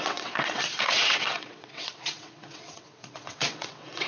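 Soft rustling and crinkling of paper bills and clear plastic binder pockets as cash is tucked into an envelope pocket and the page is turned, mostly in the first half, with a few light clicks, the sharpest a little before the end.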